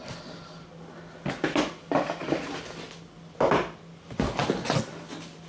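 Cardboard and plastic packaging being handled: three short bursts of knocks, scrapes and rustles as boxes and a plastic tray are moved and a small cardboard box is lifted out.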